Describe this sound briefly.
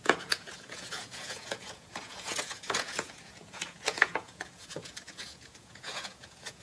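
Scissors cutting through a heavy paper plate in short, irregular snips, with the plate rustling as it is turned.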